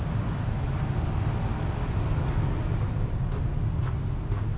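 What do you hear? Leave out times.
Steady low rumble of city background noise with a few faint clicks.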